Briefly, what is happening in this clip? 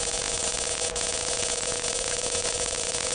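Stock car running flat out in the cockpit, heard as a harsh, crackly hiss with a steady drone under it.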